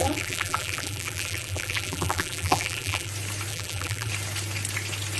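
Sliced onions sizzling and crackling in hot oil in a clay tajine, a steady sizzle with many small pops throughout, over a steady low hum.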